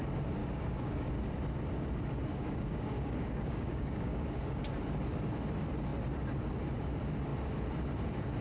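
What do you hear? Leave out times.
Steady cabin noise inside an Airbus A320 descending on approach: the deep, even rumble of engines and airflow, strongest in the low end.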